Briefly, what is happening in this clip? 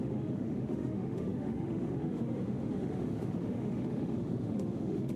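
Cabin noise inside an Embraer 195 airliner in flight: a steady low roar from its GE CF34-10E turbofan engines and the air rushing past the fuselage.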